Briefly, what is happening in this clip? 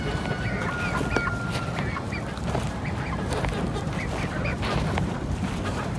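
Rhode Island Red hens giving soft clucks and short calls.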